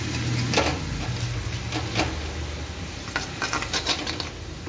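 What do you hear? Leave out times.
A metal ladle scraping and knocking against a metal kadhai as yogurt is stirred into fried masala, which sizzles steadily in the hot oil underneath.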